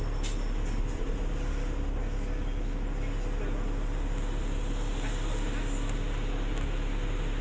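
A bus running, heard from inside the passenger cabin as a steady low rumble with an engine hum, and a few light clicks or rattles about half a second and half a second in.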